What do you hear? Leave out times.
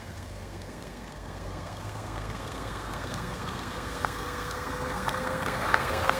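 Ford Fiesta hatchback driving up close, its engine and tyre noise on the wet track growing louder.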